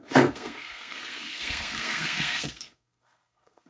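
Two die-cast toy cars racing down a gravity drag track: a sharp clack as they are released, then the rattling rumble of their wheels on the track, growing louder as they near the bottom and cutting off suddenly just under three seconds in as they finish.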